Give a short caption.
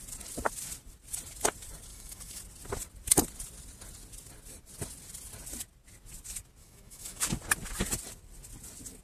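Gloved hands working with wire and a soldering iron on a workbench: irregular rustling, scraping and small clicks as cable is stripped and wires are soldered to a small circuit board.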